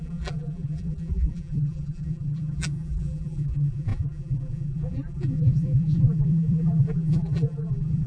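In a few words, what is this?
boat motor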